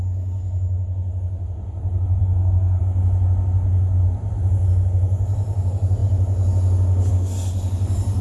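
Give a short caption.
EMD WDP4D locomotive's two-stroke V16 diesel engine accelerating a passenger train, a loud deep steady rumble. It is at its loudest as the locomotive passes, with high-pitched wheel squeal and rail hiss.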